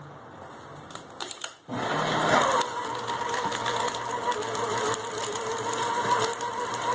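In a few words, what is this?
paper shredder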